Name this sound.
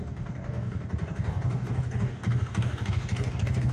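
engine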